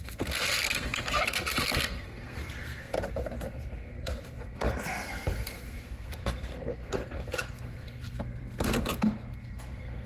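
Handling noise of an RC monster truck's plastic body being lifted off its chassis. A brushing scrape comes about half a second in, followed by a few scattered clicks and taps.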